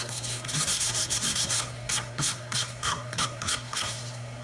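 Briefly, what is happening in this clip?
Fine 400-grit sandpaper rubbed by hand in quick back-and-forth strokes over the varnished wooden hull of a half model, a light scuff-sanding of the varnish between coats.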